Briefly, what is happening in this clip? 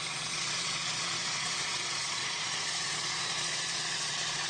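1953 International Harvester tractor engine running hard at a steady pitch while pulling a weight-transfer sled.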